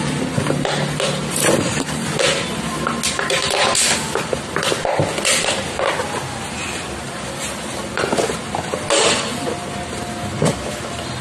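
Cardboard and an empty plastic bottle being handled: irregular knocks, taps and crinkling scrapes, with the loudest crackle about eight and a half seconds in.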